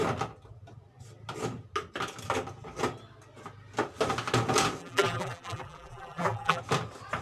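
Irregular plastic clicks and knocks as the plastic top panel of a twin-tub washing machine is handled and pried open.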